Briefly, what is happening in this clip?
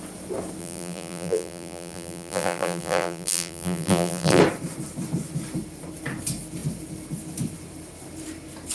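Sponge wiping and handling of a microwave oven while it is being cleaned: scattered clicks and knocks.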